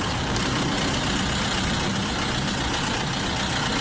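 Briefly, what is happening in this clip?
Steady engine and road noise heard from inside a vehicle's cabin as it drives along a rough, wet dirt track.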